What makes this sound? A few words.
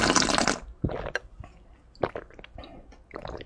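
slurping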